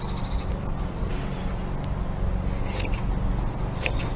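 Scissors cutting through fabric, with a few crisp snips about three and four seconds in, over a low wind rumble on the microphone.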